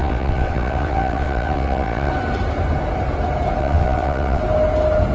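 Transperth A-series electric multiple unit heard from inside the carriage while running: a steady low rumble of wheels on rail with a thin whine that dips in pitch near the end, and a single bump about four seconds in.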